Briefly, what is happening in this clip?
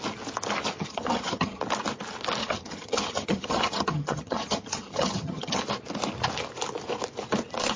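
Slime being pressed, squeezed and stretched by hand, giving crackly, crinkly pops of trapped air.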